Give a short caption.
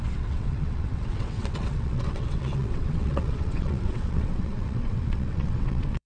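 Car cabin noise while driving.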